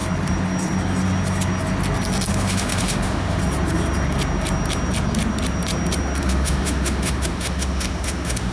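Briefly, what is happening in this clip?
Small metal contact clip and plastic housing of a car brake pedal switch being worked by hand, giving several runs of rapid little clicks and scrapes.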